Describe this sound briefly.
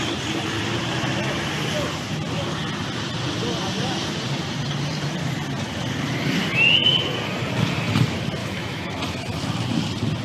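Busy street noise: a mix of people's voices and vehicle engines running close by as police vans pull past.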